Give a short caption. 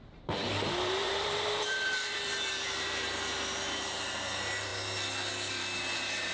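A few light clicks and knocks as a board is measured.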